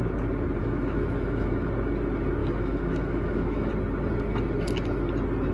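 Steady background hum and hiss, with a few faint clicks about four and a half seconds in.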